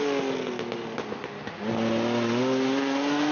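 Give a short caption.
Lancia Stratos HF Group 4 rally cars' mid-mounted Ferrari Dino V6 engines revving hard and running up through the gears, the revs climbing and falling again and again.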